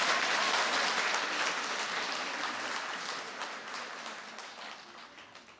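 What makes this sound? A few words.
applause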